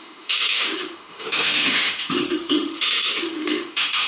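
A ratchet mechanism clicking in four quick bursts about a second apart, each burst a rapid run of clicks.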